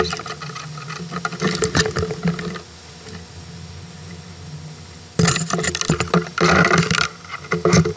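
Knocks and rattles of a wheeled kayak cart being handled and fitted against a plastic kayak hull, in two bursts: one at the start and a busier one from about halfway on.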